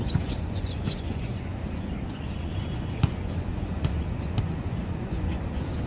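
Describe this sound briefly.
Outdoor basketball game on a hard court: a few sharp thuds of the ball bouncing.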